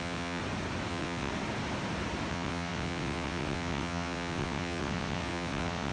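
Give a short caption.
Steady rushing noise of the Iguazu Falls waterfalls and the churning whitewater river below them, an even noise without breaks.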